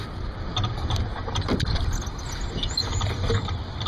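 Sunfish sailboat under sail: a steady low rumble of wind and water, with two sharp knocks, one at the start and one just under two seconds in, and a few lighter clicks.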